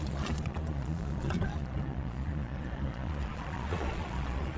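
Steady low rumble of traffic crossing the road bridge overhead, with a few sharp clicks and knocks; the loudest comes about a second in.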